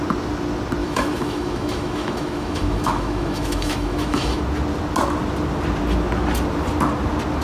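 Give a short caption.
Tennis rally.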